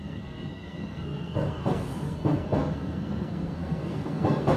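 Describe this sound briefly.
Bombardier Toronto Rocket subway train running past the platform.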